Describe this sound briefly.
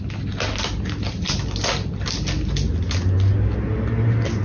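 Foil wrapper of a Pokémon trading-card booster pack crinkling and tearing as it is opened by hand.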